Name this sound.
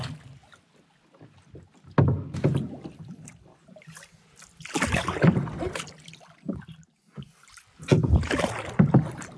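canoe paddle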